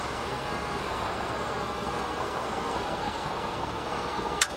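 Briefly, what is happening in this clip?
Heavy bulldozer diesel engine running steadily under load.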